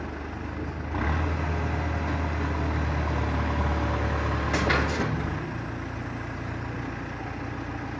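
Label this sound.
backhoe loader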